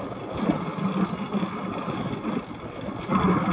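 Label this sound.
wind noise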